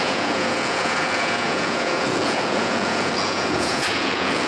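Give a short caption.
A 2000-ton open die forging press working a red-hot forged ring.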